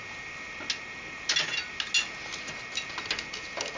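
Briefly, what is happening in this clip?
Scattered clicks, taps and light knocks as a liquid-cooler radiator and its hoses are handled and fitted against a computer case. They come in three short clusters.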